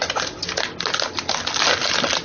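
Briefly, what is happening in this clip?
Wrapper of a 2020 Topps Tier One baseball card pack being torn open and crinkled by hand.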